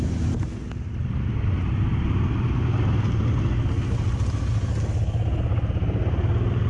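ATV engine running steadily in the creek. Its level dips briefly a little over half a second in, then comes back up and holds.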